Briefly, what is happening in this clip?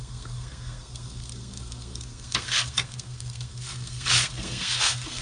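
Ooni Koda 16 propane pizza oven running with a pizza cooking on its stone: a steady low hum and sizzling.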